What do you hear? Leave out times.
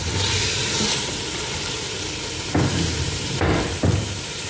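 Chicken pieces frying in an aluminium pot, stirred and scraped with a silicone spatula.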